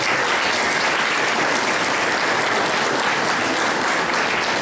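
Audience applauding, a steady crowd of many hands clapping.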